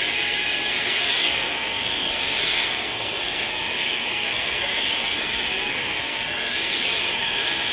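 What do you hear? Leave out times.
F-22 Raptor's Pratt & Whitney F119 turbofan starting.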